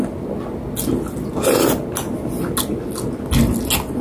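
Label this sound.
cutlery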